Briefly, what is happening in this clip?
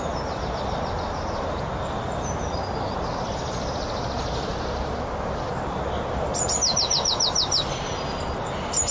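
Wild songbirds calling.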